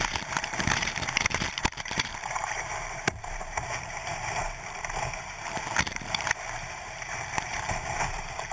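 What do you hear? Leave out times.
Whitewater rapids rushing and splashing over a kayak and its low-mounted camera.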